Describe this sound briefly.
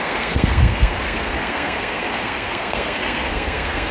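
Steady outdoor background hiss.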